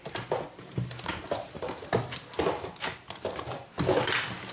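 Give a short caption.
Handling noise: scattered clicks, taps and rustles of things being moved about.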